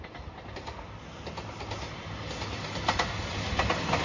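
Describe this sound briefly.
A JR Shikoku 2700 series diesel limited express passing at speed.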